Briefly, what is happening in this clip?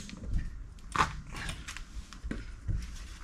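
Metallic clicks and knocks from a large 3/4-inch-drive click-type torque wrench on a wheel lug nut as it is fitted and stood on; the wheel creeps round rather than letting the wrench reach its 450 ft-lb click.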